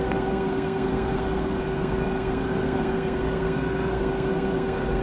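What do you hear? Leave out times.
A steady electrical hum with a few overtones, unchanging throughout, from the amplifier test bench during a dummy-load power run.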